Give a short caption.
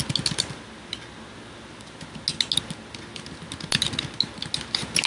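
Typing on a computer keyboard: light key clicks in a few short runs with pauses between.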